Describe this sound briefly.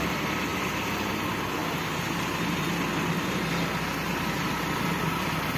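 Heavy engine running steadily, as from a truck-mounted crane, under a haze of street noise.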